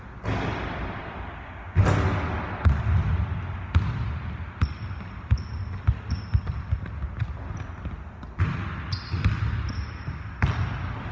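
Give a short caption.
Basketball bouncing on a hardwood gym floor in irregular bounces, each one echoing through the large hall.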